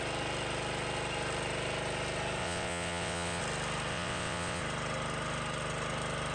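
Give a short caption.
John Deere 14SB walk-behind rotary lawn mower's small single-cylinder engine running steadily, loud and even with no change in speed. Per the owner, the engine runs well.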